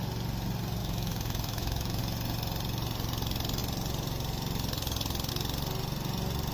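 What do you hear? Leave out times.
Husqvarna LC118 petrol walk-behind lawn mower running steadily while being pushed through thick, long Taiwan grass, its engine holding an even note under load.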